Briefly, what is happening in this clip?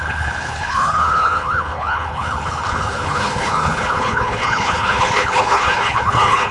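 Several emergency-vehicle sirens sounding at once.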